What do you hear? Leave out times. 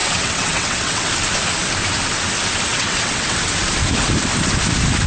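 Steady rain falling, an even hiss of drops.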